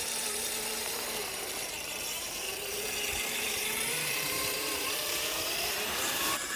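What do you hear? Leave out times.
Electric motor and gearbox of a scale RC rock crawler whining, rising and falling in pitch as it crawls over rock.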